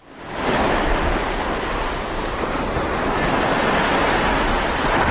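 Ocean surf washing, a steady rushing that fades in, swells slightly near the end and begins to fade out.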